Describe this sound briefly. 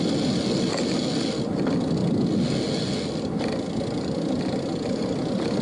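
City street traffic: cars and engines running and passing in a continuous rumble, with a few sharp clicks and rattles along the way.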